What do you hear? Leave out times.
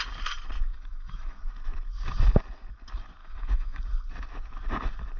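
Low wind rumble on a body-worn camera's microphone, with a few scattered knocks and rustles from handling the fishing rod.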